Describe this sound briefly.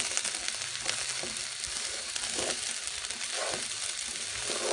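Washed polao rice sizzling as it fries in oil in a frying pan, turned with a wooden spatula.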